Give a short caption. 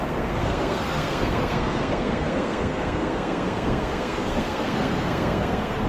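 Whitewater rapid rushing steadily around an open canoe running it, heard close to the water, with some wind buffeting the microphone.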